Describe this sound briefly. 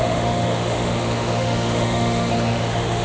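A distant engine running steadily, a low even hum with a few steady tones that neither rises nor falls.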